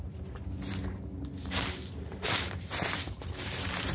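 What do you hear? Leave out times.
Footsteps crunching irregularly through dry leaf litter and twigs.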